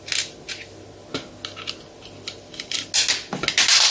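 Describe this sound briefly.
Small plastic clicks and taps from a PEZ dispenser being handled and loaded with candy tablets, scattered irregularly over a faint steady hum.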